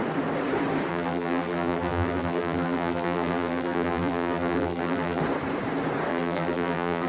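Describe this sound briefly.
Steady outdoor rushing noise, even and unbroken, with no bird calls.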